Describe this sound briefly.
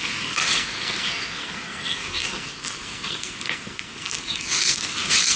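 Torn paper being glued onto a wooden board: a brush scratching and dabbing glue over the paper, paper crinkling and being rubbed flat by hand.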